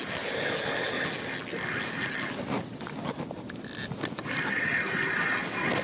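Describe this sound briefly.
Spinning reel being wound in steadily to bring up a hooked fish, a steady mechanical whir.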